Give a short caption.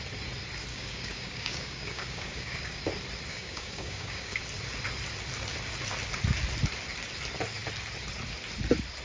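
Steady night-time insect chorus, a continuous high chirring, over a low hum.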